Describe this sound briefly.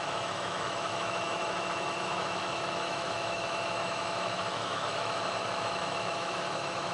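Milling machine spindle running steadily through a CNC spot-drilling cycle in aluminium plate, a steady mechanical hum with a higher whine that comes and goes several times as the machine moves from hole to hole.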